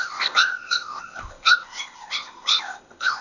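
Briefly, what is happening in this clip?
A litter of three-week-old German Shorthaired Pointer puppies yipping, whining and squealing without pause, many short high-pitched calls overlapping.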